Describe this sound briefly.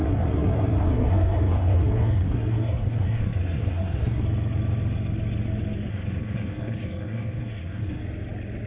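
Diesel-electric freight locomotive working as a mid-train distributed power unit passes close by with a loud, steady low engine rumble.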